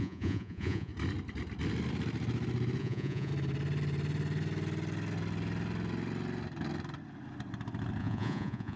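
Ford 390 big-block V8 of a lifted mud truck, first revving in quick, uneven bursts, then pulling under load with its note climbing slowly as the truck drives off; the note breaks briefly about six and a half seconds in, then picks up again.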